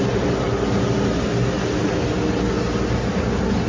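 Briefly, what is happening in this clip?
Steady drone of woodworking factory machinery running, an even noise with a low hum that does not change.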